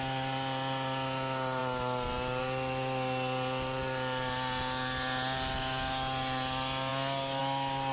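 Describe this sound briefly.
Large 070-class two-stroke chainsaw ripping lengthwise through a mahogany log at full throttle, its pitch sagging slightly under load.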